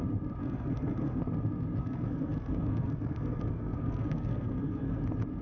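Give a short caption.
Cabin noise of an Airbus A320-family airliner rolling out on the runway after touchdown, spoilers up. A steady rumble of engines and wheels runs under a few thin whining engine tones, with brief rattles now and then.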